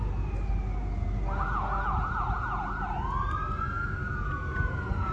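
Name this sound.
siren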